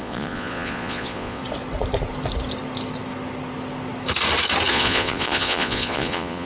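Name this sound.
pouring liquid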